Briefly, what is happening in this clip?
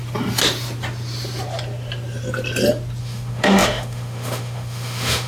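Eating and handling noises from pizza being taken from a cardboard box.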